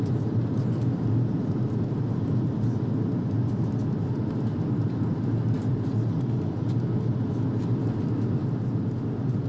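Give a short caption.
Airbus A330-200 airliner cabin in flight: a steady, unchanging low rush of airflow and jet engine noise heard inside the cabin at a window seat.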